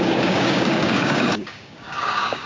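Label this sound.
machinery and tools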